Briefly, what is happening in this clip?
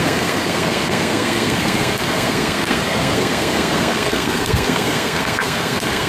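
Steady rushing background noise, like running water, with scattered sharp cracks and snaps from sticks being broken and a burning wood fire.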